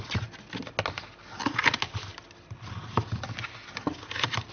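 Scored cardstock being folded along its crease lines, by hand and with a bone folder: irregular short papery crackles and rustles with several sharp ticks.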